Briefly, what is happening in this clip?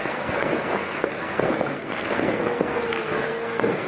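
Many aerial fireworks and firecrackers going off at once: a dense, continuous crackling and popping of bursts with no pause.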